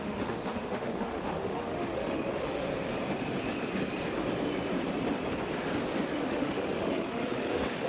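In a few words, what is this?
steam locomotive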